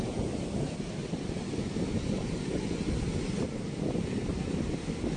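Wind buffeting the microphone, a heavy low rumble over the steady wash of breaking sea surf.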